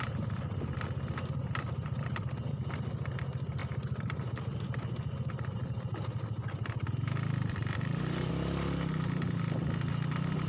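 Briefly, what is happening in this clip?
Small single-cylinder four-stroke underbone motorcycle engine running while riding a rough dirt track.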